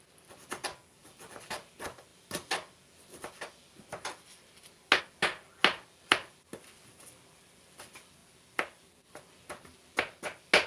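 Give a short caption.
Kitchen knife slicing and dicing a tomato, the blade knocking on a plastic cutting board.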